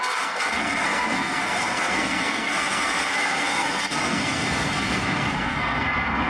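Auditorium crowd cheering and applauding, a steady din of voices and clapping that swells up about half a second in after a few shouts.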